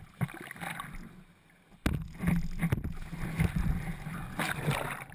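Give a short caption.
Shallow beach surf washing and splashing around a GoPro mounted low on a skimboard.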